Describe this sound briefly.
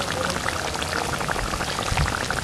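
Fish curry simmering in a metal kadai: a steady, dense crackle of small bubbles popping in the thick gravy.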